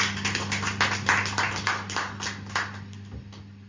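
A small audience applauding, with the separate claps thinning out and fading away about three and a half seconds in. A steady low hum runs underneath.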